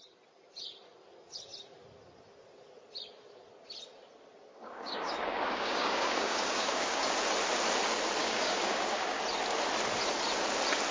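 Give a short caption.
A few faint water drops dripping.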